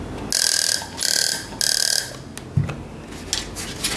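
Homemade EMP generator, a taser's high-voltage supply discharging into a coil, fired three times in quick succession: each burst is under half a second of harsh buzzing spark crackle with a steady high whine. A few faint clicks follow.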